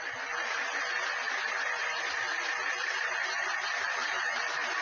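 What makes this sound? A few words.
diesel engine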